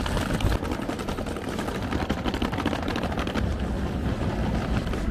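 Hard-shell rolling suitcase's wheels rattling over cobblestones and paving slabs: a loud, dense, continuous clatter.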